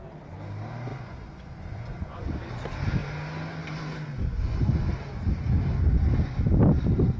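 Modified Jeep CJ5's six-cylinder engine under load off-road, a steady drone about midway through. From about four and a half seconds in, loud wind buffeting on the microphone builds and largely covers it.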